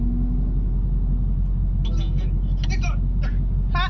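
Steady low rumble of a car engine idling, heard from inside the cabin, with brief talk about halfway through.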